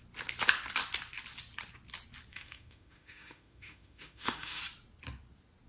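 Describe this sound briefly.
Small cardboard eyebrow-pencil box being opened and its packaging handled.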